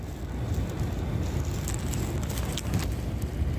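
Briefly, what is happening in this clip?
Steady low rumble of road and engine noise heard inside the cabin of a car moving at highway speed.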